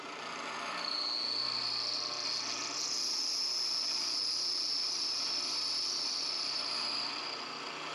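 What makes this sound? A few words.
milling machine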